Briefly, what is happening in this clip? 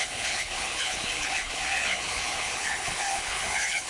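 Electric angle grinder with a hoof-trimming disc running and grinding a bovine hoof: a steady motor whine that wavers slightly in pitch as the load changes, over a rasping hiss.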